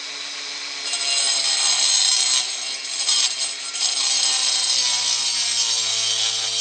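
Makita 18-volt cordless angle grinder with a diamond blade cutting a brick. The motor whines steadily, then a loud grinding hiss starts about a second in as the blade bites into the brick.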